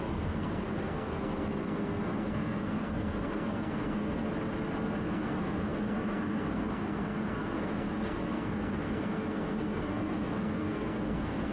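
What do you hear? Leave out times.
Interior ride noise of an SWP/SIG/BBC Be 4/10 tram under way: wheels rolling on rail and the drive humming.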